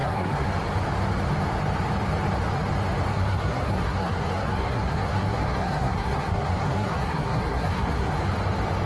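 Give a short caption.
Steady in-flight noise in the cockpit of an ATR 72-600 turboprop airliner: the low, even drone of its turboprop engines and propellers mixed with the rush of air past the airframe, unchanging throughout.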